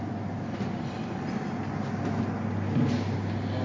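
Buffet room ambience: a steady low hum with a few faint clinks, and one sharp knock about three seconds in.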